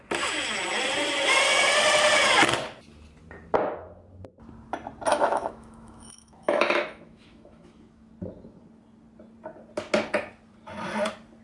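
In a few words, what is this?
power drill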